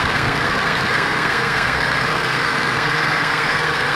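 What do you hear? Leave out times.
Visitor 6 quadcopter's electric motors and propellers, recorded by its own onboard camera.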